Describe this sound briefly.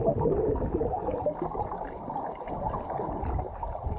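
Muffled underwater sound from a camera held under the water.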